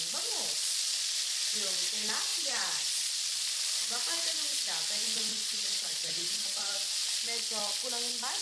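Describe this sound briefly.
Blue marlin steaks frying in hot oil in an aluminium wok.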